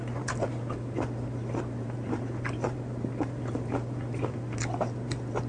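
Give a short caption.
A person chewing chewy boiled octopus close to the microphone.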